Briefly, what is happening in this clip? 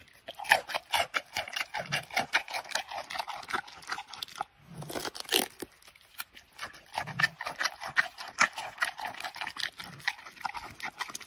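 Giant panda biting and chewing butternut squash: runs of rapid crunching separated by short pauses between bites.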